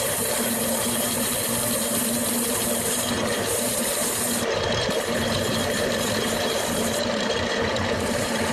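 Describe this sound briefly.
Old Craftsman wood lathe running with a steady motor hum while sandpaper is held against the spinning maple cup.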